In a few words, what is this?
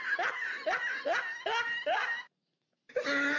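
laughter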